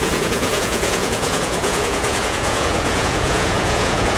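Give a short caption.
Steam locomotive hauling a train of coaches past at close range, its exhaust beating rapidly and steadily while heavy smoke pours from the chimney, with the coaches rattling over the rail joints as they go by.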